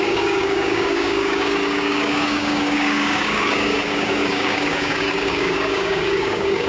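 Tractor diesel engine running steadily and loudly.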